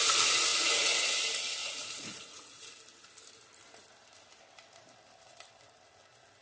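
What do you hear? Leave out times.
Shrimp sizzling in a hot pot while a spoon stirs them.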